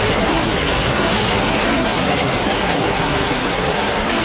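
Ocean surf breaking and washing up the beach in a steady rush, with wind noise on the microphone.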